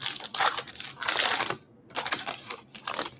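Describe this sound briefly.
Two thumps on the wooden tabletop.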